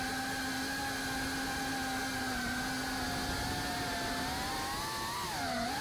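FPV racing drone's electric motors and propellers buzzing at speed: a steady high whine that climbs in pitch about four and a half seconds in, then dips and wavers as the throttle changes.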